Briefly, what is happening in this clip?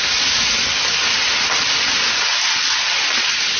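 Curry-marinated veal strips sizzling as they are tipped into smoking-hot oil in a stainless-steel frying pan.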